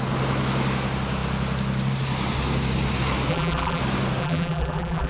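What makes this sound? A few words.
ocean surf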